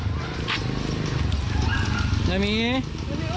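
People's voices over a steady low rumble, with one short rising vocal call about two and a half seconds in.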